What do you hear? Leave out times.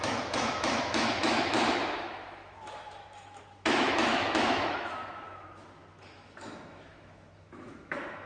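Hammer blows on the wooden timber of a boat's backbone.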